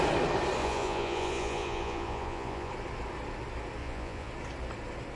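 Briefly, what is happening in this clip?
Freight train of open-top wagons rolling through a level crossing.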